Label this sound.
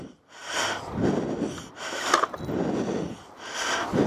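breathing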